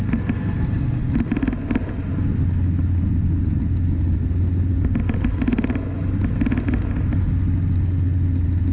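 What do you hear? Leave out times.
Off-road vehicle driving along a gravel track: a loud, steady low drone of engine and rumble, with the scattered clatter of stones under the wheels.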